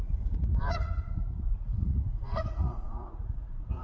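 Canada goose honking: a short honk about a second in, then a longer run of broken honks about two and a half seconds in.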